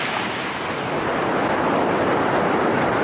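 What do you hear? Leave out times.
Sea waves washing onto a sandy beach, with wind buffeting the microphone.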